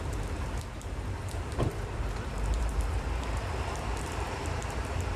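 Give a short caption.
A freight train of empty intermodal well cars rolling past: steady wheel-on-rail noise over a low rumble.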